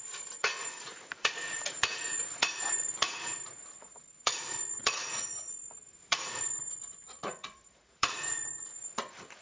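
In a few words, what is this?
hammer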